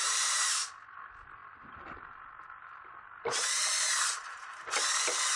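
Small hobby servo motors whining in three bursts of about a second each, one near the start and two near the end, as they turn the chain-driven sprockets that work the cocktail machine's dispensing valves. A faint steady hum carries on between the bursts.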